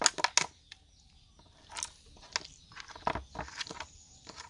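Irregular wet slaps and taps of live gobies flopping in a little water in a plastic basin while a hand picks through them, with a few sharper clicks against the plastic.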